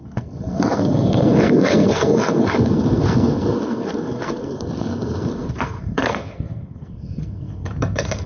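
Skateboard wheels rolling over asphalt, growing loudest as the board passes close by about one and a half seconds in and then fading. A sharp clack of the board comes about five and a half seconds in, and a smaller one a couple of seconds later.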